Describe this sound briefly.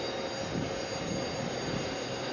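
A utility bucket truck's engine and hydraulics running steadily, with a constant mid-pitched whine and fainter high tones over the engine noise.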